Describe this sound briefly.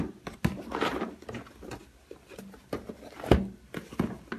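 Cardboard box and paper leaflets being handled and unpacked.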